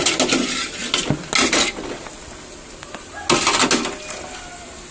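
Metal ladle and aluminium cooking pots clattering, in three short bursts of knocks and scrapes, the loudest about one and a half seconds in.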